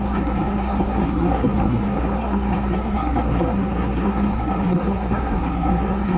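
Steady low hum with several constant tones underneath, and a single faint click about four and a half seconds in.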